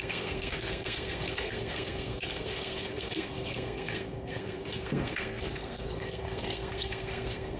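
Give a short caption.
Four-week-old golden retriever puppies eating soft food from stainless steel pans: faint wet lapping and smacking with many small scattered clicks, over a steady low hum.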